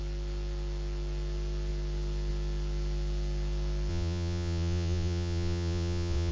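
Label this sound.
mains hum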